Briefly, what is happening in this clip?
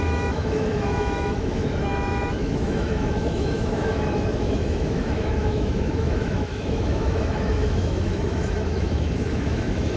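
Union Pacific intermodal freight train of container cars rumbling steadily past at a grade crossing.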